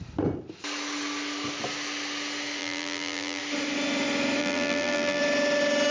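Table-mounted router spinning at speed with a steady high whine. From about four seconds in, a small roundover bit cuts into the edge of the wooden box, and the sound grows louder and fuller.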